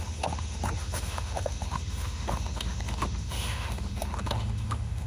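Belgian Malinois eating raw ground-meat food from a bowl, a quick, irregular run of chewing and gulping sounds.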